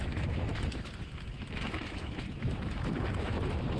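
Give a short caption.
Mountain bike running fast down a dirt singletrack: a steady rumble of tyres on loose dirt and stones, with many rattles and knocks from the bike over bumps.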